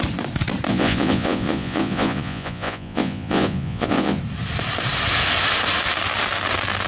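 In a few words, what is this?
fireworks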